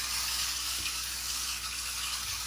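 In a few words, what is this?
water tap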